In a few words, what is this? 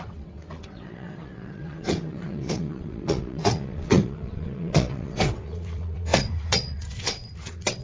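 knocking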